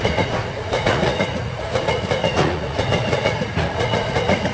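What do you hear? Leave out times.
Container freight train rolling past at close range: steady wheel-on-rail noise with repeated clacks as the wagons' bogies cross the rail joints.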